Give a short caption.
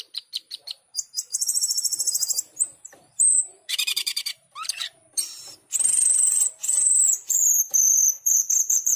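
Asian glossy starling singing: a long run of high whistles, chirps and rapid clicking chatter, delivered in bursts with short pauses between them.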